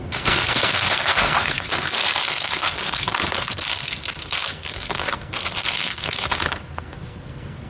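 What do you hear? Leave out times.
Plastic packaging and bubble wrap crinkling and tearing as parcels are unwrapped by hand, in two long stretches of rustling.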